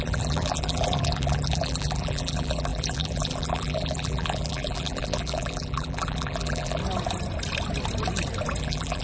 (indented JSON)
{
  "title": "Drinking Fountain, Albert Park, Auckland",
  "date": "2010-09-28 14:30:00",
  "latitude": "-36.85",
  "longitude": "174.77",
  "altitude": "1",
  "timezone": "Pacific/Auckland"
}